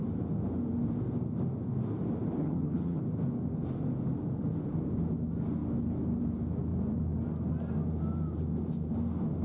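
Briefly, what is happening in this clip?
Loud, unbroken din of a Hindu temple aarti, with drums and bells beaten steadily and voices mixed in.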